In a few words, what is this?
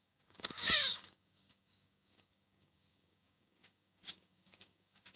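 cat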